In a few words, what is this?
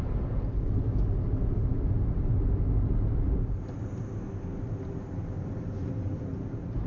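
car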